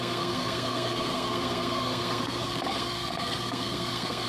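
Index cards being flipped through in a small card-file box: a scatter of light clicks and ticks starting about two and a half seconds in. A steady hum runs underneath.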